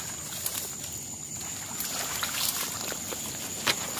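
Tall reeds and grass rustling and crackling as someone pushes through them, with a few sharper snaps. A steady high-pitched insect trill runs underneath.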